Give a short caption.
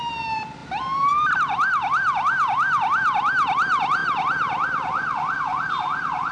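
Police escort siren.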